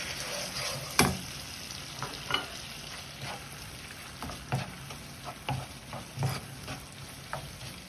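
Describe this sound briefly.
Cherry tomato, olive and garlic sauce sizzling in olive oil in a frying pan, with breadcrumbs being stirred in by a wooden spoon that scrapes and knocks against the pan now and then.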